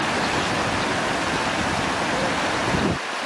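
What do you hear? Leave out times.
Steady rushing of river water pouring over a low rock step into a shallow rocky channel.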